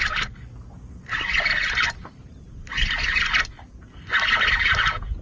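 Fishing reel being cranked in short bursts, about five runs of reeling a second and a half apart, as the rod is pumped and line is gained on a hooked striped bass.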